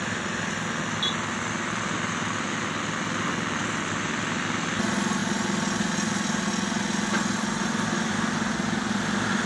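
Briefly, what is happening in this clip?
Heavy diesel engines of an excavator and a tipper truck running steadily.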